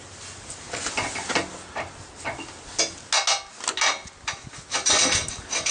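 Scattered metallic clicks and knocks, with a few short scrapes about two thirds of the way in, from handling a Milwaukee M18 Fuel magnetic drill and its annular cutter on a steel plate.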